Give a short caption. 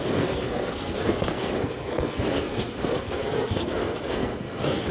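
Horse walking under a rider on soft arena sand: muffled, uneven hoofbeats.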